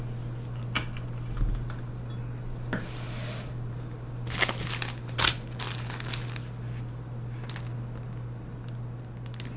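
Plastic zip-top bag crinkling and rustling as it is handled and opened, with a few sharp clicks, the loudest about five seconds in. A steady low electrical hum runs underneath.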